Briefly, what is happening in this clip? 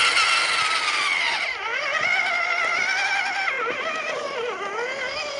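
Scale RC crawler's electric motor and gearbox whining, the pitch rising and falling with the throttle as it crawls over rock, with an occasional knock.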